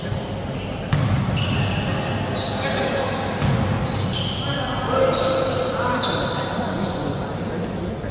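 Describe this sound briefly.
A basketball bouncing and striking the hard floor of an indoor court, with short sharp thuds through play. Players' voices call out, and the sound echoes in a large hall.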